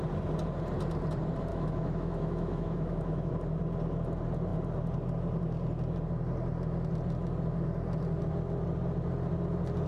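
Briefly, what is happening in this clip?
Steady drone of a moving road vehicle heard from inside: engine hum and road noise.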